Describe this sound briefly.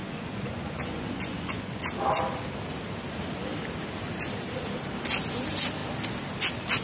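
A dog's claws clicking and scraping on a concrete pavement as it steps and paws.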